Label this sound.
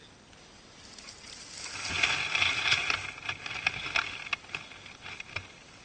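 rustling grass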